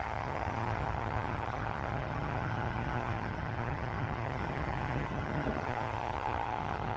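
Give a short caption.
Jet airliner's engines at takeoff thrust heard from a distance, a steady rushing noise mixed with road traffic.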